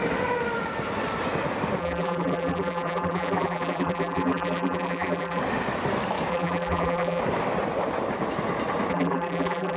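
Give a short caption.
An express train passing at speed on Indian Railways track.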